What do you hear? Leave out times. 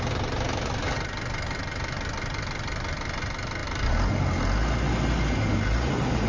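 Toyota Dyna 130 HT diesel engine running at idle on a test run after its inline injection pump has been rebuilt and set.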